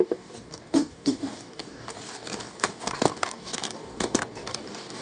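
Sealed, shrink-wrapped trading-card boxes being handled and set down on a table: a sharp knock about a second in, then scattered softer knocks and rustling.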